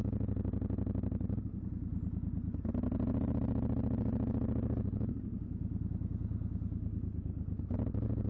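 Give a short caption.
Triumph Scrambler 1200 XC's 1200 cc parallel-twin engine running at low road speed.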